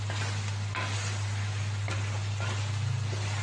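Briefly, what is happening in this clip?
Chicken pieces sizzling in oil in a wok as the juices cook off.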